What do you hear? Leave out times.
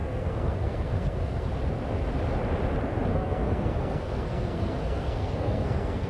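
Steady low rumble and rushing noise of an erupting volcano and its lava flow, with wind buffeting the microphone.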